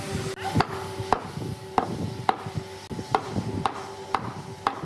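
Mallet striking a heavy reclaimed wooden railroad timber, knocking it into place: about eight sharp knocks, roughly two a second.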